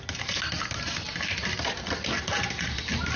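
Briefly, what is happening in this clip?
Metal fork beating an egg-and-cream mixture in a plastic food container, the tines clicking and tapping quickly and irregularly against the bottom and sides.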